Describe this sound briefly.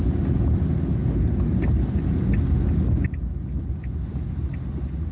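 Inside a car's cabin in a downpour.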